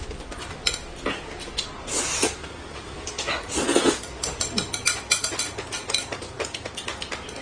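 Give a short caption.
Close-miked eating sounds: noodles slurped up and chewed in short, irregular bursts, with chopsticks clicking against a plate.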